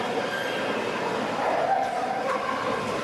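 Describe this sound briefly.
Steady murmur of a crowd in a large indoor hall, many voices blending into one even din.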